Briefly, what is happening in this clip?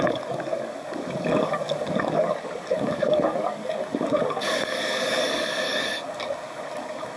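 Scuba diver breathing through a regulator underwater.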